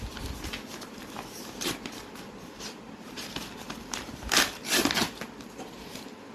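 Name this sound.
paper envelope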